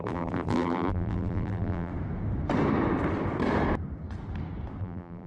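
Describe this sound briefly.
Tennis rallies on an indoor court.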